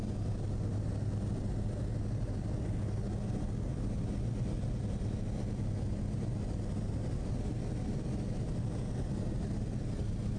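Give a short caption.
Steady low drone of a light amphibious plane's engine and propeller, heard from inside the cabin in cruising flight, holding one pitch throughout.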